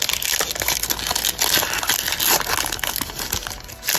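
Foil wrapper of a Yu-Gi-Oh! Judgment of the Light booster pack crinkling and tearing as it is pulled open by hand: a run of irregular crackles that thins out near the end.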